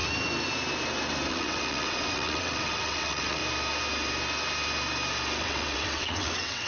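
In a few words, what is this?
power drill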